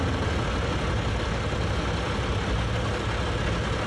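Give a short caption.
A vehicle engine idling.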